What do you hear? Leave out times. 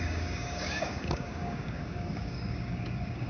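Steady machinery noise, a low hum and even rush of the kind a car wash's equipment makes.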